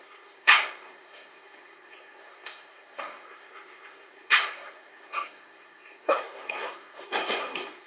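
Eating by hand from a stone plate: a string of short, sharp clicks and smacks, about a dozen, at irregular intervals, from food being picked off the plate and chewed.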